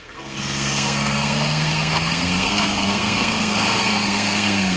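Off-road buggy's engine revving under load as it climbs a dirt bank. It comes in loudly about half a second in, climbs in pitch midway and holds there.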